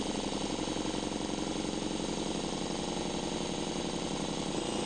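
A drill spinning a 3D-printed air compressor that is working as a vacuum pump, pumping down a glass-jar vacuum chamber. A steady motor whine runs over a fast, even pulse from the pump. The pitch shifts slightly near the end.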